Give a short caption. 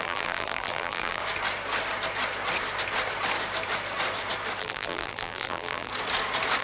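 Book-stitching machine running, clattering with a rapid, continuous run of mechanical clicks over a steady low hum.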